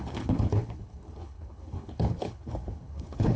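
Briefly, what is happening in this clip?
Handling noise from unpacking: a plastic water-filter dispenser and its packaging being lifted and moved about, giving a series of irregular knocks and clatters with rustling between them.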